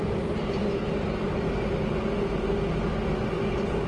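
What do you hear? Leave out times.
SMRT Circle Line C830C metro train running through a tunnel, heard from inside the car: a steady rumble of wheels on rail under a motor whine.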